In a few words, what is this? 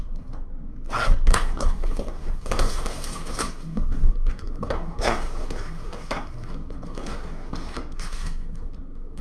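card pack wrapper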